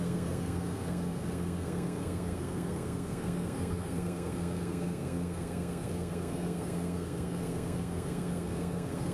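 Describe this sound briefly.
Steady, loud drone of a seaplane's propeller engines heard inside the cabin during the landing approach and touchdown on water.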